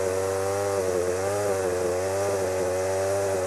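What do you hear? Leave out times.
Poulan Wild Thing two-stroke chainsaw engine running unevenly.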